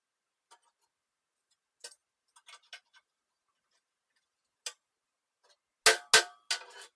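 Metal clicks and light taps from work on a steel tractor bucket, then two sharp, loud knocks in quick succession about five and a half seconds in, followed by a brief clatter.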